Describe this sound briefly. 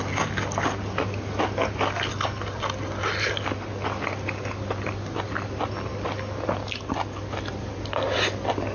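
Close-miked eating: many short crunches of crackers with chewing of fried flat rice noodles and cucumber. A steady low hum runs underneath.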